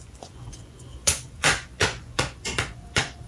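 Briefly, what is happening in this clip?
A deck of tarot cards being shuffled and handled on a table: irregular sharp clicks and snaps of card edges.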